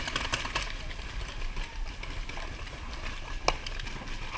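Paintball gear handled during a reload: a few sharp clicks, the clearest about three and a half seconds in and another near the end, over a steady outdoor hiss.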